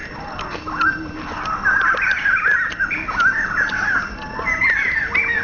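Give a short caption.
Birds calling continuously, a dense chatter of rapid, short chirping and squawking notes, with faint scattered clicks over it.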